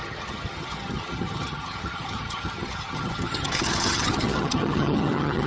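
Road bike rolling on asphalt: tyre hum and wind across the microphone. It gets louder through the clip, with a short, brighter rush of hiss about three seconds in.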